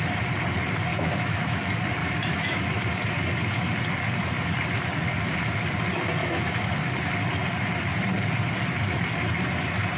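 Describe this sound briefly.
Chicken in sweet soy sauce simmering in a wok over a gas burner: a steady bubbling and hiss as the liquid cooks down, with a few faint clicks.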